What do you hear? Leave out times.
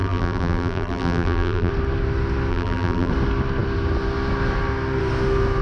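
Mercury outboard motor running steadily at speed, a constant high-pitched drone, over the rush of the hull through choppy water and wind on the microphone.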